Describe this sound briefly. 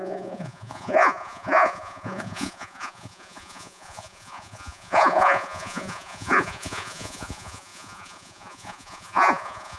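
Doberman and Dogo Argentino dogs play-fighting.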